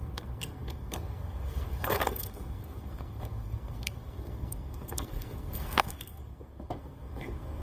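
A bunch of keys jangling and clicking at the scooter's key switch, with a rattle about two seconds in and a single sharp click about five and a half seconds in, over a steady low rumble.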